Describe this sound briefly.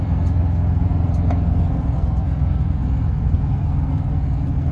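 Detroit Diesel 8V92 two-stroke V8 of a Kenworth K100E cab-over truck under way, heard from inside the cab. The engine note steps up and down in pitch several times as it pulls.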